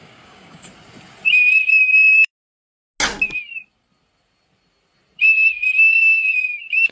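A golden retriever blowing a plastic whistle held in its mouth: two steady, shrill toots, each about a second long, with a sharp click and a short peep between them. Near the end, crowd chatter starts.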